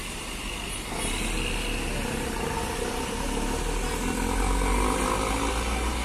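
Heavy truck's diesel engine pulling past at close range, its low rumble growing louder to a peak about four and a half seconds in.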